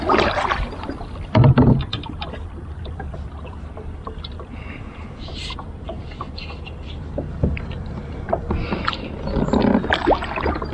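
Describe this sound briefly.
Kayak paddle strokes splashing in the water, with a few short thumps.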